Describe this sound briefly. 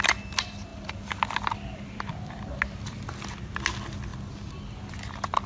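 Plastic toy parts clicking and knocking as yellow plastic wheels are pushed onto the axle pins of a toy backhoe's body: scattered light clicks.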